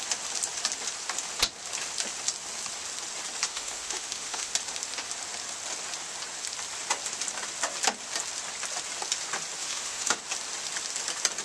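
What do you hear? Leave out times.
Hailstorm with heavy rain: a steady, dense hiss of rain, dotted throughout with sharp ticks and cracks of hailstones striking the ground.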